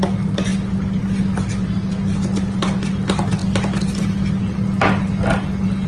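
Kitchen handling noises: a few light clicks and knocks over a steady low hum, with one sharper knock about four and a half seconds in.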